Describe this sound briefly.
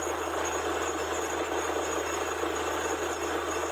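Borewell drilling rig running steadily and loudly, a dense mechanical rumble with a constant high whine over it.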